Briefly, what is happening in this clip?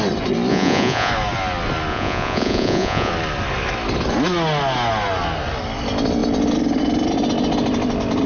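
Yamaha YZ125 two-stroke dirt bike engine revving up and falling back again and again as it accelerates and shifts.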